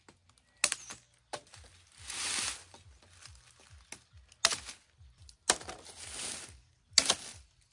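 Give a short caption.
Dry sugarcane leaves and trash rustling as cut cane stalks are handled, with several sharp knocks of cane on cane.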